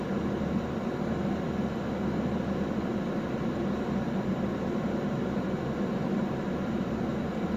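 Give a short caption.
Steady engine hum and rumble heard from inside a car, strongest low down and unchanging.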